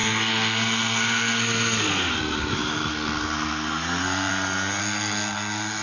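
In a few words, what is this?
model airplane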